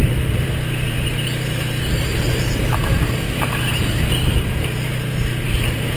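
Radio-controlled off-road cars running laps on a dirt track, heard as a steady mechanical hum with a fainter higher whine over it.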